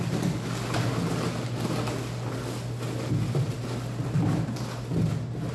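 A steady low hum under scattered clicks and a few louder knocks and clatters from things being handled.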